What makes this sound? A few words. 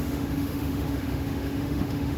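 snow brush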